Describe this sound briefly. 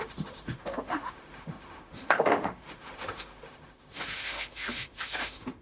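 Stiff brush scrubbing a wet terrazzo floor in rough, rasping strokes.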